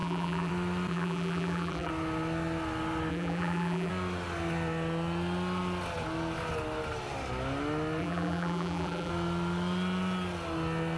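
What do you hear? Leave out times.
Two-stroke 400cc engine of a 1970s PPT mini tank running hard, its pitch rising and falling as it revs, with several sharp dips and recoveries.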